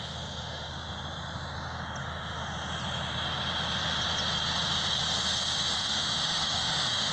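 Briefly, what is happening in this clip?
Fendt 939 Vario tractor's six-cylinder diesel engine running under load while it pulls a trailed cultivator through the soil.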